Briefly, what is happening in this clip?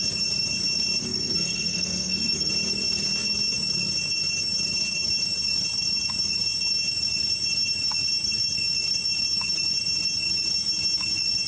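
Cicadas droning in an unbroken, loud, high-pitched chorus.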